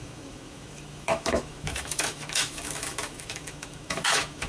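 Clicks, taps and a crinkle of plastic as clear-stamp sheets and an ink pad are handled and moved on a craft desk. It starts after a quiet second, with a burst of small clicks and a louder crinkly rustle near the end.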